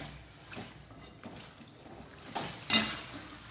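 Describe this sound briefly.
Chicken pieces and ginger-garlic paste being stirred and scraped around a metal pan with a wooden spatula, over a frying sizzle.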